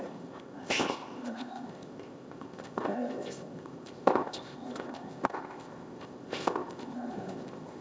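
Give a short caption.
A tennis rally on a hard court.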